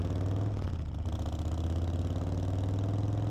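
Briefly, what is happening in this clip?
Harley-Davidson Softail Standard's Milwaukee-Eight V-twin running loud through MCJ silencers, fitted with a Screamin' Eagle high-flow air filter (a stage 1 setup), while the bike is ridden. The deep exhaust pulse rises and falls in pitch with throttle and gear changes.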